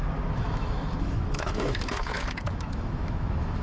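Broken glass and crash debris crunching underfoot: a cluster of sharp crackles and clicks lasting about a second, starting about one and a half seconds in, over a steady low rumble.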